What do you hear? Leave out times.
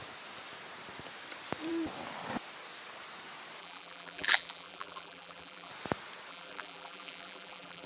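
Aluminium drink can cracked open.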